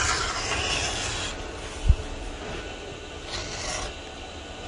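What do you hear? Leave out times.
Rotary cutter blade rolling through fabric on a cutting mat: three rasping cutting strokes.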